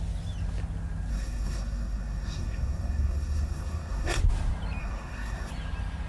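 An iron golf club striking a ball: one sharp, crisp click about four seconds in, with a short low thud right behind it.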